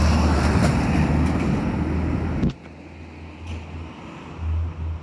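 A car passing close by on the street, its tyre and engine noise loud over the first two and a half seconds and then cutting off abruptly. A weaker low rumble follows.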